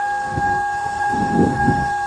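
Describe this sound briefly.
Sawmill machinery running with a steady high whine.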